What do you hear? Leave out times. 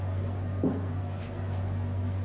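Domestic cat purring steadily close by.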